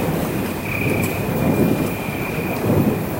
Night Ambient Loop
countryside, ambiance, loop, village, night, ambience, ambient, nature